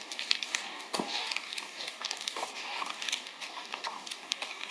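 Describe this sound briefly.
Papillon dog eating udon and chopped vegetables from a ceramic bowl: a steady run of small, quick chewing and mouth clicks.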